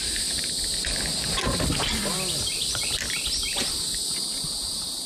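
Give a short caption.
Insects buzzing steadily in the background.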